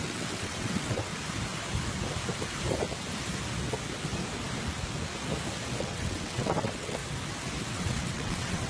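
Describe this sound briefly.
Typhoon wind and driving rain: a dense, steady rush of noise with the wind buffeting the microphone.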